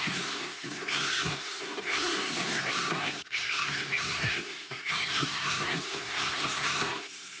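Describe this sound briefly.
MIG welder welding steel tube.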